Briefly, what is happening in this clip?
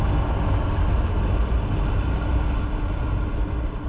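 Motorcycle engine idling.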